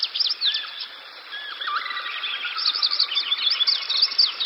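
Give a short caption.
Birds chirping.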